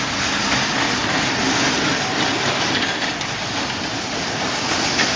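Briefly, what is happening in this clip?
Tatra trams running along street track: a steady rumble of steel wheels on rail and motor hum, mixed with road traffic.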